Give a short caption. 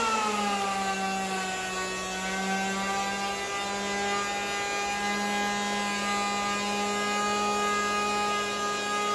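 Electric hand planer running as it shaves down a pine tabletop.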